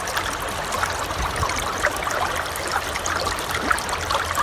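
Steady rush of river water flowing through a gold-prospecting sluice box, over its ramp and riffle mat.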